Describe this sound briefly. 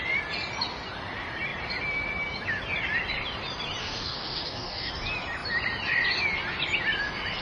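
Small birds chirping and twittering over a steady background hiss, many quick high chirps throughout.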